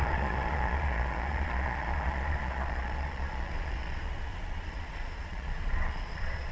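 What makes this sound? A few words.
wind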